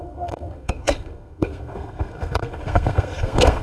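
A rally of roundnet (Spikeball) play: a series of short, sharp slaps and pops as hands strike the small rubber ball and the ball bounces off the taut net, with a serve about a second in and the loudest hit near the end.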